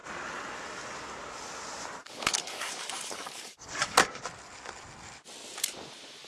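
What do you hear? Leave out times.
Skateboard flatground tricks on asphalt.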